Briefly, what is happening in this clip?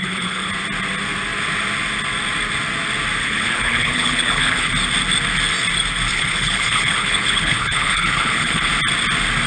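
Ski-Doo MXZ 600 X-RS snowmobile's two-stroke engine running under way.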